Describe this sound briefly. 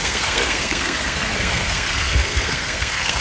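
Steady trickling, running water of a polar bear pool.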